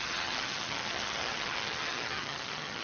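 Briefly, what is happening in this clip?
Steady, even hiss of rain falling on snow-covered ground and cars, with a faint low hum underneath.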